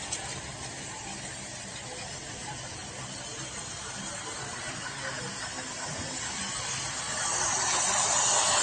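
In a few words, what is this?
toy train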